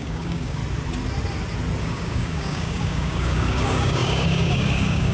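Road traffic, with a motor vehicle's engine and tyres growing louder about three and a half seconds in.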